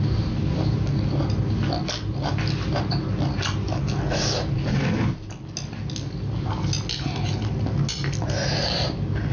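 Wooden chopsticks clicking and scraping against a ceramic plate as spicy instant noodles and vegetables are picked up, with chewing in between.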